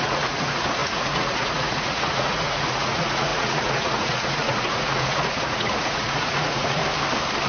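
Heavy hailstorm: hailstones and rain pelting down in a dense, steady din without let-up.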